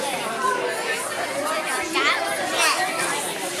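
Several children's voices chattering and calling over one another, with no break.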